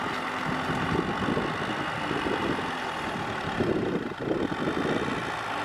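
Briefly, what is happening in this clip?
Kubota M6040SU tractor's diesel engine running steadily under load as it drives through deep mud.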